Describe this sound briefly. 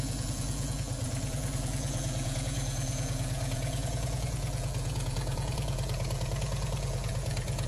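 Motorcycle engine idling steadily and loudly.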